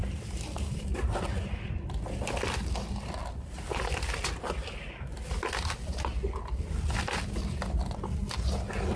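Dry sand-cement powder and small clumps poured by hand into a heap in a plastic tub: a gritty hiss as it falls, broken by sharp crunches as clumps crumble, several times about a second apart. A low steady hum sits underneath.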